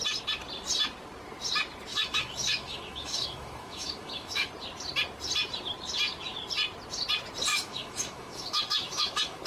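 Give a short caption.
Eurasian tree sparrow chick begging to be fed from a nest box.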